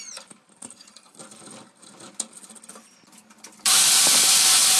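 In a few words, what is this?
wood chisel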